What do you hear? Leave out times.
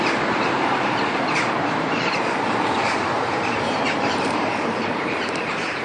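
A large flock of birds flying overhead and calling all together, a dense, unbroken chattering din.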